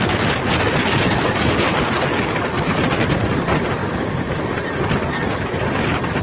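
Passenger train running, heard from an open window or door of the moving coach: a steady rush of wheels on rail and wind over the microphone, easing slightly about halfway through.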